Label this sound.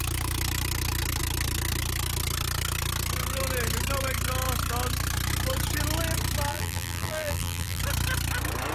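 car engine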